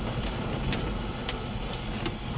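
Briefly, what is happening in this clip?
Interior sound of a 1992 Daihatsu Hijet mini-truck's 660cc three-cylinder carburetted engine pulling the truck along a gravel track, a steady low hum with crackling and clicking from gravel under the tyres and cab rattles.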